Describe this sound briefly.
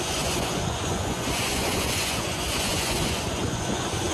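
Wind buffeting the microphone over the rush of water along the hull of a motorboat running across choppy sea.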